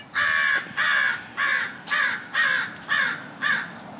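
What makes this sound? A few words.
crow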